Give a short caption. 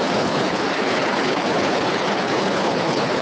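Steady rushing noise of a mountain bike ridden fast downhill on a gravel trail: tyres rolling over the gravel, mixed with wind on the bike-mounted camera's microphone.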